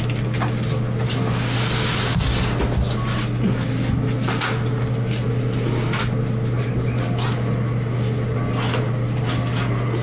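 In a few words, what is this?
card pack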